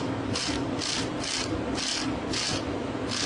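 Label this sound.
DC motor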